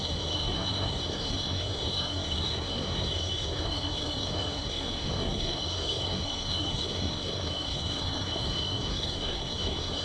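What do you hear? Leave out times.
Night insect chorus: several steady, high-pitched tones held without a break, over a low, even hum.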